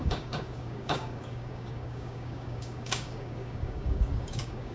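Crab and shrimp shells being cracked and peeled apart by hand, heard as irregular small sharp clicks and cracks with a few soft thumps.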